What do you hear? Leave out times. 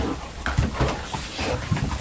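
Two small dogs play-wrestling: short, irregular dog noises mixed with scuffling of paws and bodies on a vinyl floor.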